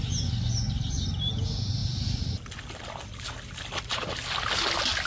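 A few bird chirps over a steady low hum, then bare feet splashing through shallow flooded paddy water, loudest near the end.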